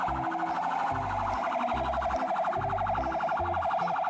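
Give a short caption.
Fire truck siren: a couple of quick rising-and-falling sweeps.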